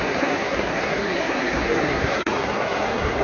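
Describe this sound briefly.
River water rushing over shallow stony rapids: a steady rushing noise, with wind buffeting the microphone as a low rumble.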